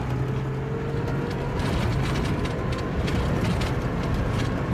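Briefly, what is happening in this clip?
A vehicle driving on a rough dirt road, heard from inside the cabin: a steady low engine and road rumble with a faint engine whine that rises slowly, and scattered rattles and knocks.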